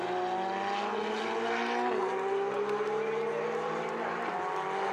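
Ferrari Challenge race cars' V8 engines accelerating past one after another, their engine notes rising in pitch, with a brief drop in pitch about two seconds in.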